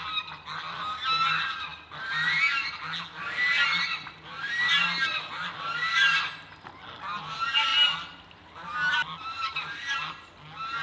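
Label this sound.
goose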